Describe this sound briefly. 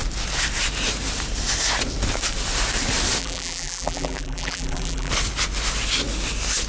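White rubber gloves rubbed, squeezed and flexed close to a microphone: dry rustling with quick sharp snaps.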